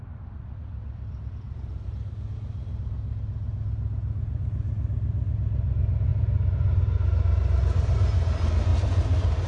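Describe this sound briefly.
Amtrak passenger train crossing a steel girder bridge.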